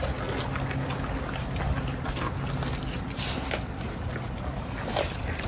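Dogs chewing raw whole chickens: scattered short crunches and clicks of teeth on raw meat and bone, over a steady low hum.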